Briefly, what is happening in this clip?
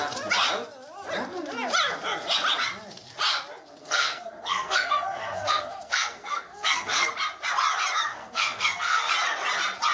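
A litter of 27-day-old boxer puppies barking and yipping together, many high-pitched little barks overlapping with hardly a break.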